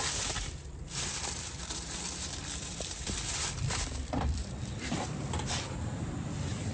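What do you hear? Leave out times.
Car on the move, a steady road rumble with many small rattles and clicks from the cabin.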